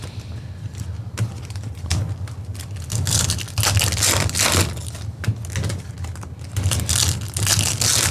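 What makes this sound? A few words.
card pack wrapper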